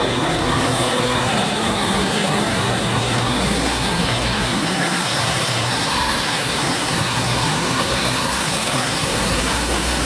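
Diesel engines of riverboats and barges running, with a steady low engine hum clearest in the first half, over a continuous wash of churning water.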